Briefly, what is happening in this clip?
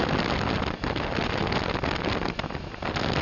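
Wind rushing over a helmet-mounted camera's microphone on a motorcycle at road speed, a loud noisy rush that swells and eases, with a few brief sudden drops.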